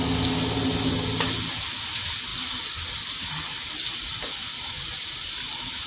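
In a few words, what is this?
frying food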